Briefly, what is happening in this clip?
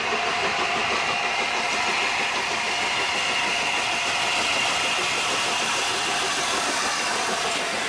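Peppercorn A1 steam locomotive 60163 'Tornado', a three-cylinder Pacific, working a passenger train.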